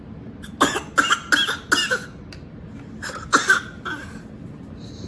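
A baby coughing and gagging on spoon-fed puree, his first solid food: a quick run of about five short coughs a second or so in, then another cough around three and a half seconds in.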